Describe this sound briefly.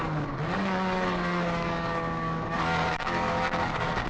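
Opel Astra rally car's engine under hard acceleration, heard from inside the cabin.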